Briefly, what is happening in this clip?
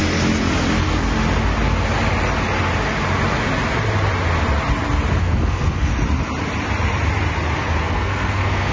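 Steady street traffic noise, a loud low rumble of passing vehicles.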